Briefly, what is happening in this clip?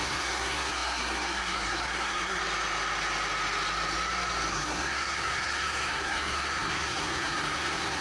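Case IH Magnum 310 tractor's six-cylinder diesel engine running, heard close to its exhaust stack.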